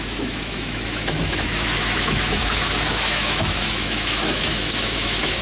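Water running and splashing in a koi pond's sieve filter chamber as the sludge-laden sieve screen is lifted out, dripping, with a couple of light knocks from the screen being handled.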